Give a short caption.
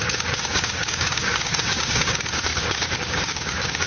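Rolls-Royce Griffon Mk58 V12 aero engine in a tractor-pulling machine, running steadily at idle.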